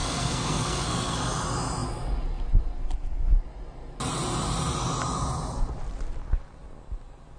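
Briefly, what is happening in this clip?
Steady rushing test noise, a hiss with a low rumble, heard through binaural in-ear microphones under noise-cancelling over-ear headphones.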